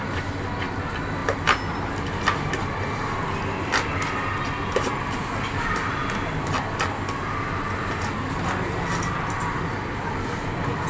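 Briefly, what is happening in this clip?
Steady background hum of a drinks-stall counter, with a few short light clicks and knocks scattered through it.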